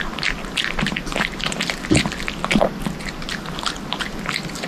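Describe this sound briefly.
Maltese dog gnawing a dog chew stick.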